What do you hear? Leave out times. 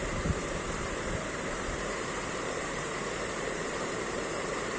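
Steady rushing background noise, even and unchanging.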